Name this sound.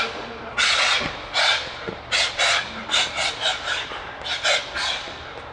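interval timer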